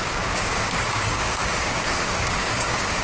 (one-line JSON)
{"title": "Rain sound", "date": "2010-06-16 04:54:00", "description": "愛知 豊田 rain", "latitude": "35.14", "longitude": "137.14", "altitude": "89", "timezone": "Asia/Tokyo"}